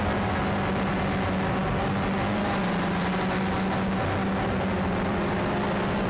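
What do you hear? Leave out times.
Cheerson CX-20 quadcopter's electric motors and propellers whining steadily, heard close-up from the camera mounted on the drone. The pitch shifts slightly now and then as the drone drops and climbs.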